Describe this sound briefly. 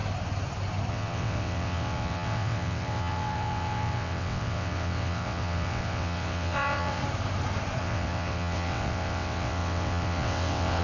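Diesel locomotive engine running steadily as the locomotive approaches, growing louder.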